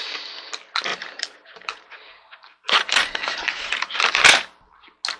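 A clear plastic blister pack of screws being cut and pried open with a blade. Scattered small clicks come first, then loud bursts of plastic crackling and crinkling about three seconds in and again around four and a half seconds.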